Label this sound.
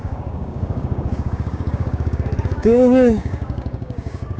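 motorcycle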